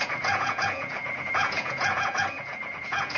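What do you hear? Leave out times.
An automatic wire cutting, stripping and twisting machine.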